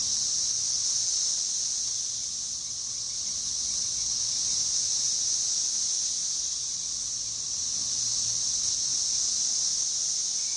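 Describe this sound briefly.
Loud chorus of 13-year periodical cicadas massed in a tree.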